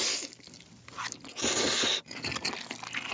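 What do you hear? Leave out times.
Close-miked eating sounds.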